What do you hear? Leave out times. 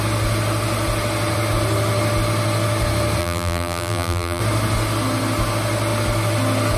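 Rockwell Delta surface grinder running, its spindle motor and wheel giving a steady low hum.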